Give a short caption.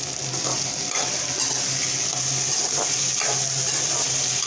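Hot oil sizzling in a pan with a few cumin seeds.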